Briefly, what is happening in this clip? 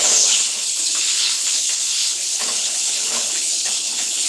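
Steady high hiss from the sewer-camera recording.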